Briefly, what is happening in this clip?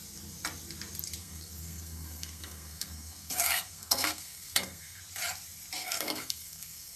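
Raisins frying in ghee and oil in a small pan, sizzling steadily as they plump up.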